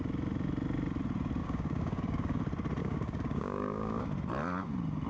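Husqvarna dirt bike engine running hard, with the revs rising and falling a few times past the middle.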